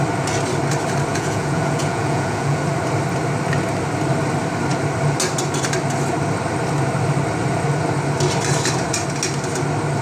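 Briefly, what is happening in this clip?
Sabudana pakoras sizzling in hot oil in a kadai, with short metallic clinks of a wire skimmer against the pan as they are lifted out, over a steady hum.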